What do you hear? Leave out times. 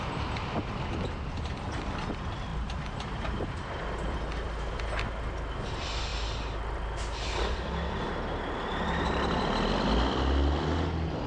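Peterbilt 362 cabover semi-truck driving, with a steady low rumble of engine, tyres and wind.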